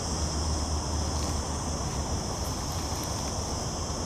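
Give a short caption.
A steady, even chorus of insects buzzing in dry summer vegetation.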